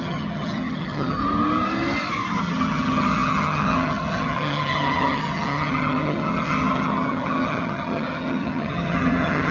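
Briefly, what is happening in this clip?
Audi V8 engine in a BMW E30 drift car, revved hard and let off again and again, its pitch rising and falling in quick swings, with tyres squealing as the car slides.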